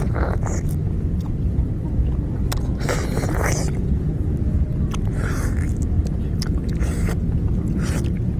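Fresh orange wedges being bitten, sucked and chewed: wet, juicy slurping in about five short bursts, with small mouth clicks between.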